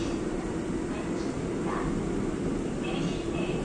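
Steady low rumble of a Seoul Subway Line 5 train running, heard inside the passenger car. An on-board PA announcement voice plays faintly over it.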